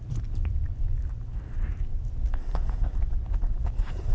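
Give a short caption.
Close-miked chewing of a soft doughnut with a crumbly topping: quick wet mouth clicks and smacks throughout, over a steady low hum.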